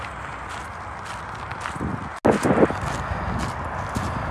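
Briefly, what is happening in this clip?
Footsteps crunching on a gravel path, with a quick run of small clicks and scuffs.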